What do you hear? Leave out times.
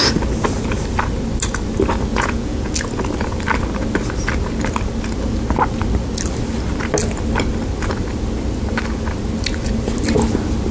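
A person eating creamy pasta.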